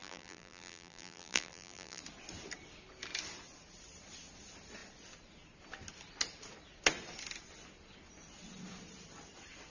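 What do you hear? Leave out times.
Metal clicks and rubbing from a wrench fitted with a torque-angle gauge as it is set onto and turned on the cylinder-head bolts of a Kia G4GC engine, during the final 65-degree angle-tightening step.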